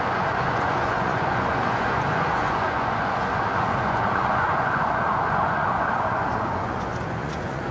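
Steady rumble of a moving vehicle, an even noise that eases a little near the end.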